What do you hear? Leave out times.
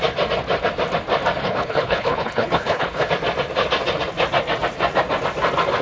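Steam locomotive working hard under a heavy exhaust plume, its exhaust chuffing in a fast, even rhythm with steam hissing.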